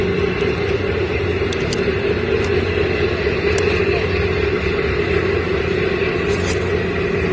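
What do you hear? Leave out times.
Steady low mechanical drone with a constant hum from the machinery of a 400-metre container ship passing close by, easing off slightly as it goes.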